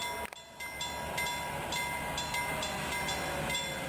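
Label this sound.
level crossing bell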